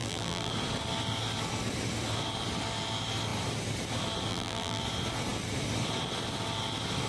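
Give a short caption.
CNC milling machine cutting heat-treated steel of about HRC55 with a carbide end mill spinning at 4,500 rpm.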